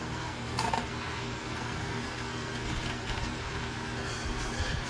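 Steady hum of an electric motor running, with a single knock about a second in.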